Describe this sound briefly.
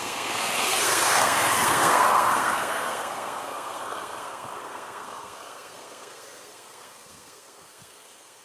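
A short click.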